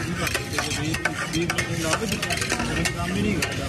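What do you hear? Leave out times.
A metal spatula scraping and clacking repeatedly on a large tawa griddle as dal is stirred and mashed, over a steady sizzle of frying.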